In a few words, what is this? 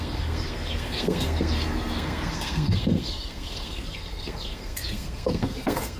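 spoon on dishes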